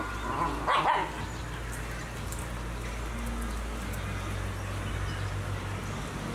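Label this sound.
puppy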